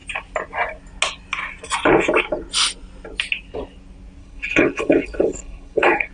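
Handling noise as a black plastic fender holder is fitted onto a plastic fat-tire bike fender by hand: irregular light clicks, taps and scrapes of plastic against plastic and the tabletop.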